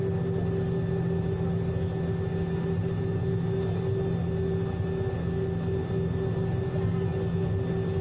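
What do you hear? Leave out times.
Airliner's jet engines heard from inside the passenger cabin: a steady drone with a fixed whine over it, holding pitch as the plane rolls along the ground.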